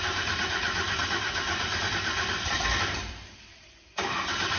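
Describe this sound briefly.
An old truck's engine being started in three tries.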